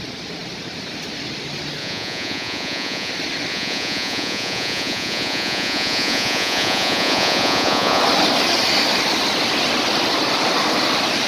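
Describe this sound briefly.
Road traffic on a wet avenue.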